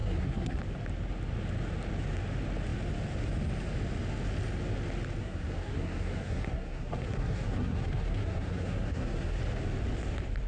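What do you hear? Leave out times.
A car driving in the rain: a steady rumble and hiss of tyres on a wet road and falling rain.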